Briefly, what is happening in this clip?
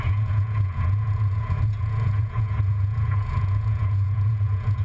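A 1994 Ford Bronco driving slowly off-road, heard from beneath the chassis: a steady low drone of engine and drivetrain with faint scattered ticks.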